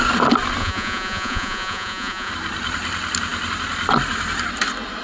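Yamaha FZS600 Fazer's inline-four engine idling while stopped, with a few sharp clicks and knocks.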